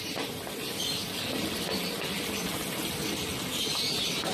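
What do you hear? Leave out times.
Onion and tomato sizzling in a non-stick wok as a wooden spoon stirs them.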